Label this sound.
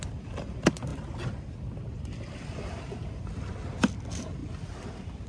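river water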